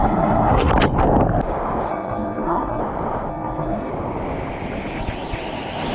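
Breaking-wave water rushing and splashing around a camera held at the surfer's mouth while riding a small wave, with wind buffeting the microphone. Sharp splashes in the first second and a half, then a steadier rush of whitewater.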